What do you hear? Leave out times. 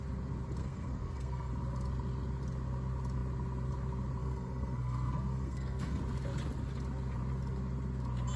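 Diesel engines of a JCB 3DX backhoe loader and a Swaraj 742 XT tractor running steadily as the backhoe loads soil into the tractor's trailer. A few short knocks come through over the engine noise.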